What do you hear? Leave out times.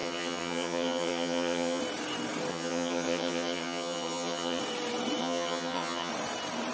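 Spray-extraction upholstery cleaner's suction motor running steadily as its hand nozzle is drawn across a wet fabric chair seat, sucking up water and dirt.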